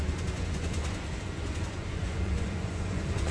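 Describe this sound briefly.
Inside a NovaBUS LFS city bus under way: a steady low rumble with the engine's drone slowly rising and falling in pitch, a faint steady high whine, and scattered light rattles and knocks from the cabin.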